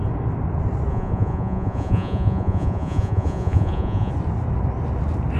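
Steady low rumble of outdoor wind on the microphone, with a few faint high chirps right at the start.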